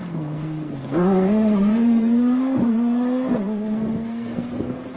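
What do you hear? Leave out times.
Škoda Fabia S2000 rally car's engine, its note sinking as it slows for a corner.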